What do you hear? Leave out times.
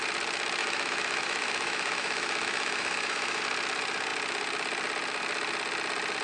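Wilesco D18 toy steam engine running steadily, a fast continuous chuffing with steam hiss.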